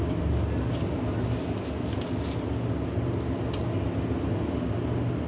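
Light rustling and a few small clicks of hands working soft rice-flour dough on newspaper, with one sharper click a little before 4 s, over a steady low hum.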